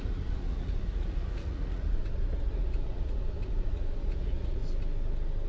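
Steady low rumble of a car driving: engine and road noise.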